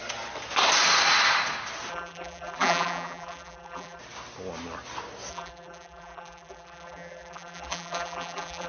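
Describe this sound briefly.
Sharp impacts of a baseball during pitching and fielding drills, ringing in a hard-walled indoor room. There are four.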